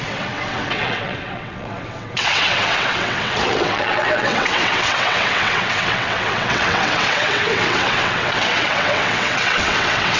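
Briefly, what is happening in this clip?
Ice hockey rink sound: spectators' voices mixed with skating, stick and puck noise and occasional thuds.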